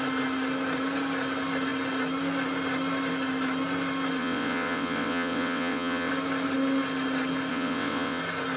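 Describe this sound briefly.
Electric mixer grinder running with its small steel jar, grinding a wet masala paste of coconut, ginger, garlic, chilli and coriander: a steady motor whine.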